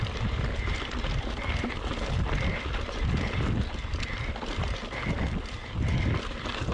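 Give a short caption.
Mountain bike climbing a dirt and leaf-covered singletrack under hard pedalling: steady wind rumble on the microphone, with the crunch of tyres on the trail and a constant rattle of small knocks from the bike.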